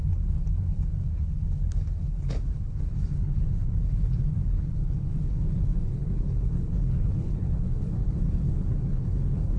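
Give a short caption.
Honda Clarity accelerating hard in EV mode, heard from inside the cabin.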